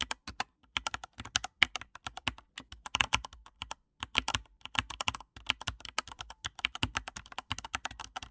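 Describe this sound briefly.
Typing on a computer keyboard: a quick, irregular run of key clicks, broken by a few short pauses.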